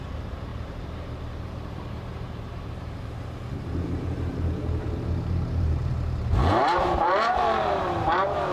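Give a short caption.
BMW M5 E60's 5.0-litre naturally aspirated S85 V10 exhaust, accelerating hard in several separate passes, its pitch climbing steeply through the revs.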